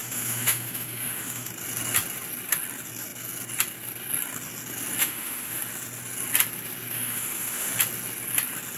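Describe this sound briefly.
Toy slot cars running around a small plastic oval track: a steady high electric-motor whine that swells and fades as the cars circle.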